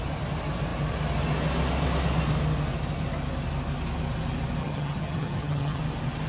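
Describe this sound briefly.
1998 Chevrolet 3500 pickup's 5.7-litre V8 idling steadily.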